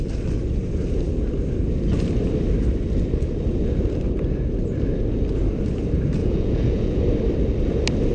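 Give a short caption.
Wind buffeting a helmet-mounted camera's microphone during a fast mountain-bike descent on a dirt trail, a steady low rush mixed with tyre noise, with a few sharp clicks from the bike.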